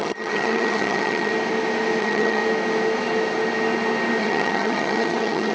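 Jet engines of an Airbus A350-900 (Rolls-Royce Trent XWB turbofans) running at low taxi power: a steady whine with a high tone over a broad rush. The sound drops out for a moment about a third of a second in.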